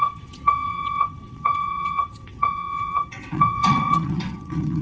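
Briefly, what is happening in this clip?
Level-crossing boom barrier's electric warning beeper sounding while the boom lowers.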